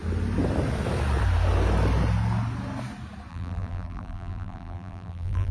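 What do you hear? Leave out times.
Brabus G-wagen pickup's tuned V8 driving, with engine and road noise.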